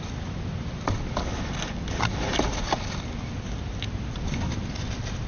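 A sharp click about half a second in, then a few softer clicks and ticks and one short high chirp, over steady low outdoor background noise.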